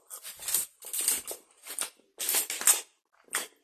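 Close-up eating noises: chewing and crunching of a kebab sandwich and French fries, in short irregular bursts.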